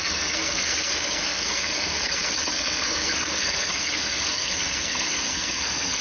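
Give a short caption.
Water from a kitchen faucet running steadily into a stainless steel sink, filling it with soapy water.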